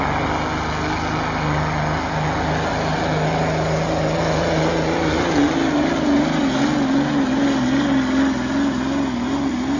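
Semi truck's diesel engine running flat out under heavy load as it drags a pulling sled, the engine note wavering up and down rapidly in the second half. The sound drops away at the very end as the pull finishes.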